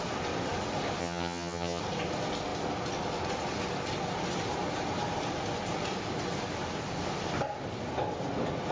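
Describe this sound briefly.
Food sizzling in a stainless steel frying pan on a portable gas stove, steady and continuous, while a wooden spatula stirs and scrapes it with frequent small clicks against the pan.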